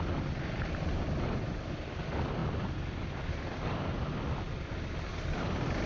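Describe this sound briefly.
Steady rumble of wind on the microphone mixed with tyre and road noise from a bicycle being ridden.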